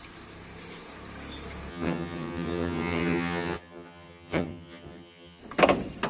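Small goods truck's diesel engine running steadily and growing louder, then stopping abruptly about three and a half seconds in. A few sharp knocks and clunks from the truck's cab door follow, one about a second later and a quick cluster near the end.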